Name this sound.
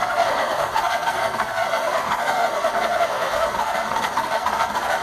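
car engine starter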